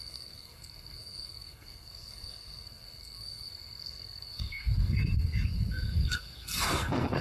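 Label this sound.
insect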